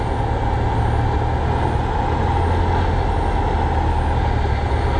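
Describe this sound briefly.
Cessna 172 Skyhawk's piston engine and propeller running steadily, throttled back for landing, heard from inside the cabin.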